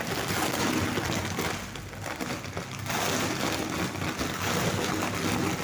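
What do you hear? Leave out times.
Clear plastic wrapper of a folded paper sky lantern crinkling as hands handle it and slide the lantern out.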